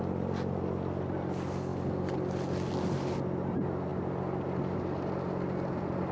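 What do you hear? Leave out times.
Steady low drone of the passing lake freighter Tecumseh's engines, several steady tones growing slightly louder as the ship draws nearer.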